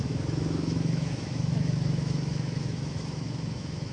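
A motor vehicle's engine running steadily, growing louder about a second in and easing off again after the middle.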